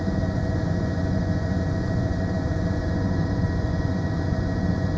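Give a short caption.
A steady hum with several constant held tones over a low, even noise floor, unchanging throughout.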